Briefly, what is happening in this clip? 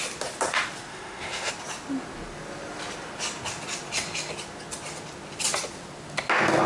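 Sheets of scrapbook paper being handled and rustled on a table, with light taps and clicks as pieces are glued and pressed down.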